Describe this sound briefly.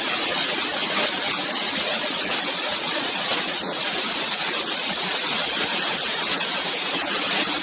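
AccTek AKM1325-2 double-head CNC router, both spindles routing panel patterns into a wooden board: a steady high-pitched cutting hiss with a faint hum beneath.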